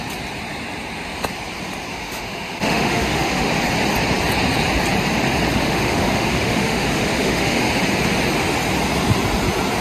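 Ocean surf breaking and washing up a sandy beach, a steady rushing wash that suddenly gets louder about two and a half seconds in.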